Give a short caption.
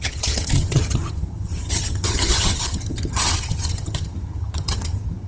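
Clear plastic packaging bags crinkling and rustling as bagged squishy toys are handled, with a few dull knocks.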